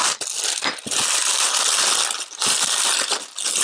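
A craft knife slitting open a thin plastic mailer bag, the bag crinkling and rustling as it is cut and handled in a few uneven stretches with small clicks.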